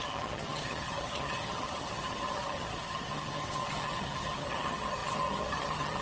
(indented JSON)
{
  "title": "Belfast, Reino Unido - Rain at Kelly's Cellars",
  "date": "2013-11-28 21:44:00",
  "description": "ANother rainy night outside Kelly's cellars on Belfast city centre.",
  "latitude": "54.60",
  "longitude": "-5.93",
  "altitude": "10",
  "timezone": "Europe/London"
}